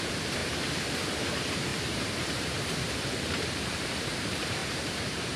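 Steady, even hiss of background noise with no distinct calls or knocks.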